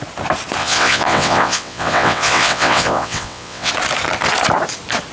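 Glossy paper pages of a board-game rulebook being handled and turned: a run of short rustles and crisp flicks.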